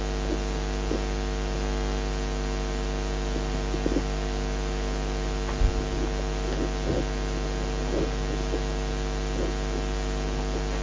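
Steady electrical mains hum, with a few faint taps and rustles of paper cards being moved about on desks.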